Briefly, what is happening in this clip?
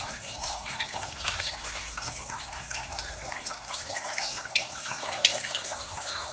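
Water running steadily from a homemade two-tier filter back into a tarpaulin fish pond, splashing and trickling on the pond's surface.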